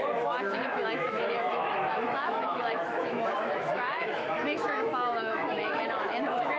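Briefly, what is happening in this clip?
Mostly speech: women talking close by over the steady chatter of many voices in a busy bar room.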